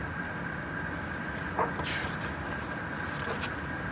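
Pages of a picture book being handled and turned: a light tap about two seconds in, followed by brief paper rustles, over a steady faint hiss with a thin high tone.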